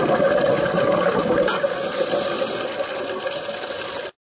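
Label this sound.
scuba regulator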